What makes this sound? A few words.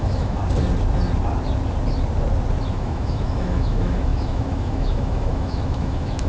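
dove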